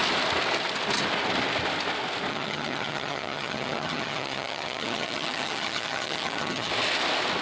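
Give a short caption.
Heavy rain drumming steadily on a vehicle's roof and windshield, heard from inside the cab.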